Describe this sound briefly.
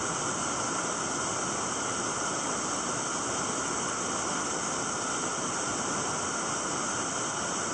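Whitewater rapid rushing steadily over rocks, a constant loud roar of churning water.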